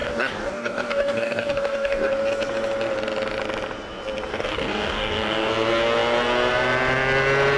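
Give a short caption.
Yamaha RX-King two-stroke motorcycle engine running on the move.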